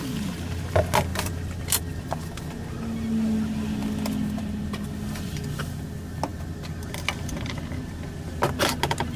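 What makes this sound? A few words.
chainsaw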